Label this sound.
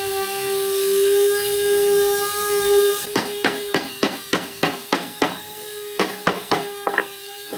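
mallet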